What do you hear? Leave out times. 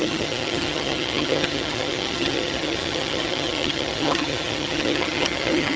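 Bambu Lab A1 3D printer running a print, its stepper motors and fans sounding together in a steady churning chatter with a faint steady tone and small scattered ticks, sped up with the footage.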